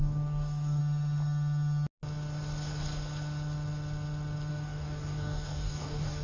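Compactor container's hydraulic drive running with a steady low hum while its ram pushes black garbage bags through the chamber. A short thump comes just after the start, and the sound cuts out for a moment about one and a half seconds in.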